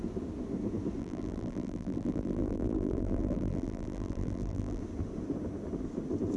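Wind rumbling on a GoPro's microphone during a downhill ride on snow, with the hiss of sliding over the snow underneath.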